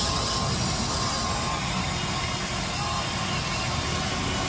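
Huina radio-controlled toy excavator working, a steady mechanical motor noise with a low engine-like rumble as its arm lifts a bucket of mud.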